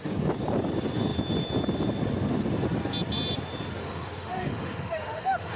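Several motorcycle engines running close by, with voices calling out over them.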